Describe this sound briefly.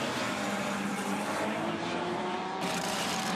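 Unlimited banger racing cars' engines revving hard, their pitch rising and falling as the cars push against each other.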